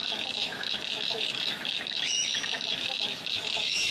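Frogs calling in a dense chorus of rapid, high-pitched pulsing calls, with fainter lower calls among them and a short bird chirp about two seconds in.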